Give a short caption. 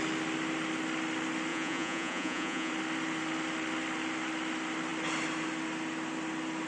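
Electric motors of a twin-shaft industrial mixer running steadily: a constant hum with a hiss over it, easing and swelling a few times.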